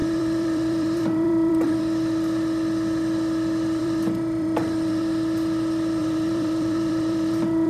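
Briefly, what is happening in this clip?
Hydraulic trainer's pump unit running with a steady electric hum and one constant tone.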